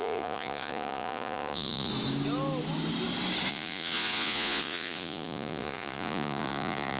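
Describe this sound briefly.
Street-race cars at full throttle.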